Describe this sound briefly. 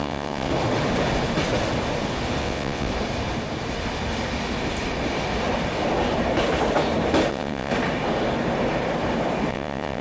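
Moving passenger train, heard from the side of a coach, its wheels clicking over the rail joints.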